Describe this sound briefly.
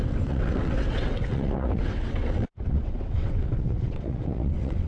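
Wind rushing over the microphone and dirt-trail noise from a mountain bike riding downhill at speed, loud and unbroken.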